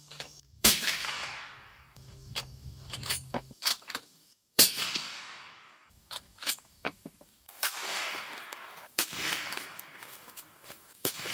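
Suppressed .300 Winchester Magnum bolt-action rifle firing several shots. Each is a sharp crack followed by a long echo that dies away over a second or two, with smaller clicks in between.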